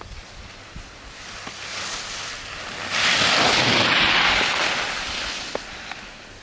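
Skis scraping and carving over packed snow as a skier passes close by: a rushing scrape that swells to its loudest about three and a half seconds in, then fades away over the next couple of seconds.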